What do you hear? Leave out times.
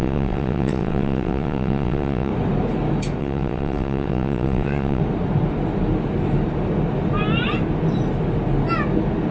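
Steady engine and airflow noise inside the cabin of an Airbus A350 with Rolls-Royce Trent XWB engines, in the climb after takeoff.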